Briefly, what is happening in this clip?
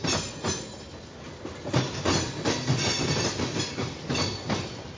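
Loaded crude oil tank cars rolling past, their steel wheels clattering over the rail diamond where the line crosses the CSX tracks.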